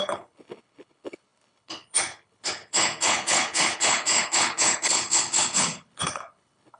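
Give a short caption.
Hammer striking a steel drift to drive a wheel bearing out of a BSA Bantam rear wheel hub, each blow a sharp metallic clank with some ring. A few spaced blows come first.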